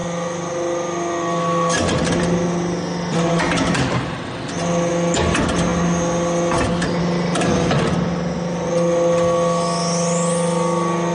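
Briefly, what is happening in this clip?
Metal chip briquetting press running. Its hydraulic power unit gives a steady hum, broken by clusters of knocks and clatter as the press goes through its pressing cycle.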